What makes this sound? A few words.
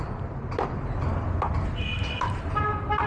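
cleaver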